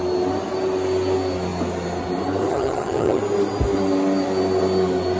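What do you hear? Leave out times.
Airway Sanitizor Mark V canister vacuum running with its power nozzle being worked over carpet: a steady motor drone with a thin high whine, its pitch dipping and recovering slightly now and then.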